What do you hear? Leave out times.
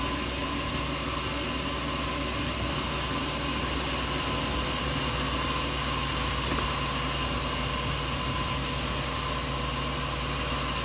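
Sawmill machinery running with a steady drone and a few constant whining tones that do not change in level.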